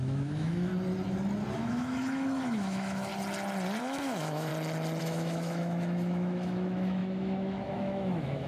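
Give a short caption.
6.7 Cummins diesel pickup engine running hard as a steady deep drone.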